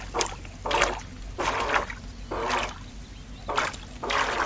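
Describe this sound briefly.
A small boat being rowed out across a lake.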